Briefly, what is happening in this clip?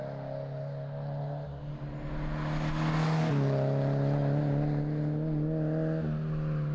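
Toyota 86's FA20 flat-four through a Remark R1 Spec titanium catback exhaust: a cold start at a steady high idle.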